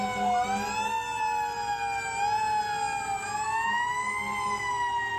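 Fire engine sirens wailing, several tones gliding slowly up and down and crossing one another.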